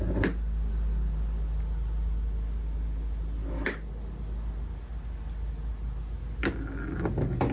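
Handling leather on a cutting mat: a pointed tool tracing around a piece of ostrich leg leather, with a few sharp taps and knocks as the tool and the leather pieces are moved and set down, over a steady low hum.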